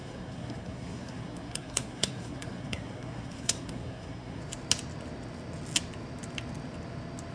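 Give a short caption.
Sharp plastic clicks, about fifteen at irregular intervals, as a laptop's plastic display bezel is pried and peeled off the LCD panel, over a steady background hum.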